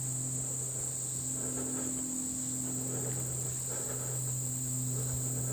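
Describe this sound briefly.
Steady high-pitched insect chorus, a constant shrill drone of crickets in summer woods.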